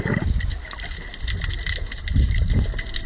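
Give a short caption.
Muffled underwater sound picked up by a GoPro under the sea: low water rushing and bubbling that changes abruptly several times.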